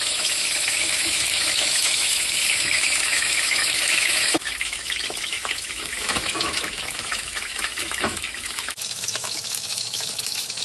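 Chicken wings and peas sizzling in hot oil in a frying pan: a steady hiss. About four and a half seconds in it cuts to quieter scraping as a silicone spatula scoops rice out of a plastic microwave rice tray, with faint sizzling behind.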